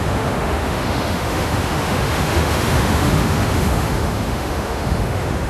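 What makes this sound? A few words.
ocean surf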